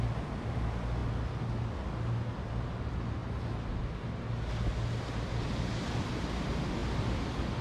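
Sea surf breaking and washing on the shore, a steady rushing hiss, with wind buffeting the microphone as a low rumble. The hiss of the surf grows a little stronger about halfway through.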